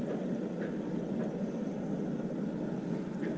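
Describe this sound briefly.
Low-powered electric kettle heating water that is starting to boil: a steady rumbling of the water, with a few faint ticks.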